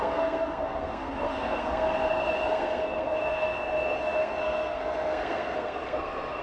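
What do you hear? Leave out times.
Embraer E175 regional jet's turbofan engines running with a steady whine, the pitch sinking slightly.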